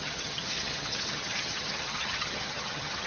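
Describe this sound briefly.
Water gushing from a hose into a cast-iron cauldron of whole raw chickens, filling it in a steady splashing rush.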